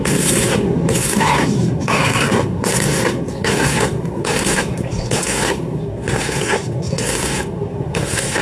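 Electric arc welding in short bursts: the arc crackles and sputters for a fraction of a second at a time, roughly once a second, over a steady low hum.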